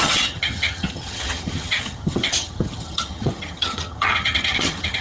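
Steel engine crane being wheeled and shifted about on brick paving: scattered knocks and clicks from its casters and frame, with a short burst of noise at the start and a few brief squeaks.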